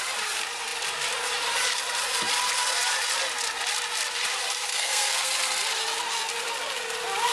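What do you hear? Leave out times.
Several electric RC racing boats running flat out, a steady high motor whine that wavers slightly in pitch over a continuous rushing hiss.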